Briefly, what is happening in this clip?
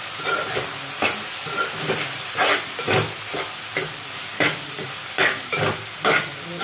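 A metal spoon stirs chopped beans frying in a metal pot.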